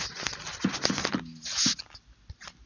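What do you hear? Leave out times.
Irregular light clicks and knocks.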